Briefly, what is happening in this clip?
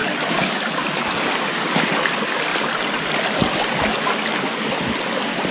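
Shallow creek water running and trickling over rocks, with a few short knocks and splashes as boots step on stones and in the water.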